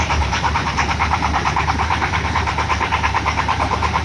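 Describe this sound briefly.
Small diesel engine on a corn sheller machine, running steadily with a fast, even clatter.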